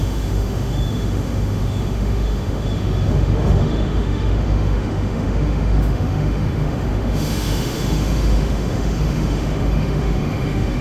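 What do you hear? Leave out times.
Moscow metro 81-760 Oka trains at an underground platform: a steady electric hum.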